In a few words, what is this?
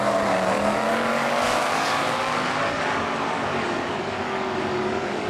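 race car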